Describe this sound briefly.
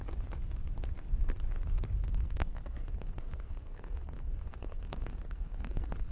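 Steady rain.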